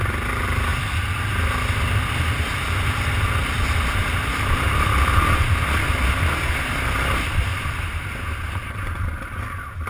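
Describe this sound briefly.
Motorcycle engine running as the bike is ridden along a gravel dirt track. The level rises and falls with the throttle.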